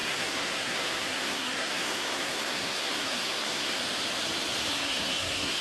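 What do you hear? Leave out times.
Mountain waterfall pouring over a rock face and splashing, a steady rushing; it is carrying more water than usual after morning rain.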